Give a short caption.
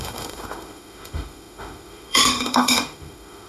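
Pomegranate seeds tipped from a container onto diced fruit in a glass dish.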